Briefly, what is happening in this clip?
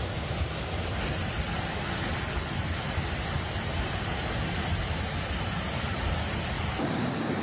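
Loud rushing of floodwater mixed with wind noise on the microphone.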